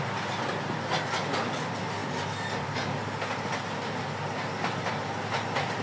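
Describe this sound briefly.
Small ride-on amusement train rolling along its track, a steady running rumble with a continual clatter of wheel clicks over the rail joints.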